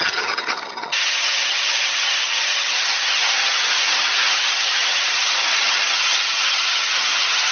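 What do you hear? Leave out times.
Angle grinder with an abrasive disc grinding the steel of an old axe head, a loud continuous hiss of disc on metal.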